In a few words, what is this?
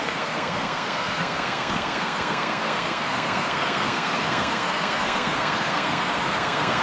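stream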